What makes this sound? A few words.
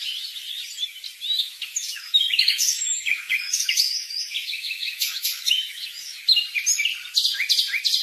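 bird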